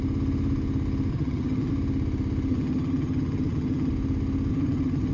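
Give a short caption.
Kawasaki D-Tracker's single-cylinder four-stroke engine idling steadily.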